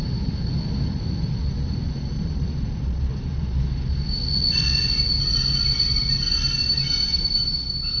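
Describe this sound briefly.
ED9M electric multiple unit running on the line: a steady low rumble of wheels and running gear.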